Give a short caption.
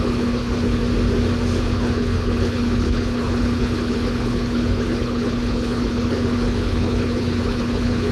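A big room fan running steadily: a constant hum holding one steady pitch over a low rumble.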